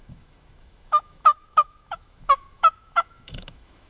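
A turkey call run as a series of seven loud wild-turkey yelps, about three a second, followed by a brief scuff.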